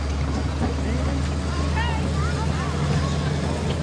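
Steady low engine drone of the vehicle towing a hayride wagon, with riders' voices calling out in the background about halfway through.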